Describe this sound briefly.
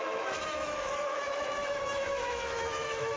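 Several 1992 Formula One cars' high-revving racing engines braking, downshifting and accelerating through a corner, their notes sliding up and down and overlapping as they pass.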